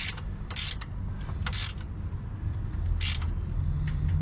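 Ratcheting wrench clicking as a bolt is turned under the car, in four short bursts of ratchet clicks spaced unevenly.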